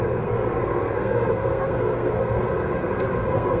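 Steady low background hum of room noise, with no speech and no distinct events.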